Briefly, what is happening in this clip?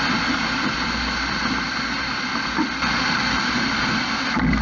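Fire engine idling steadily. Over it come a few sharp knocks and thumps.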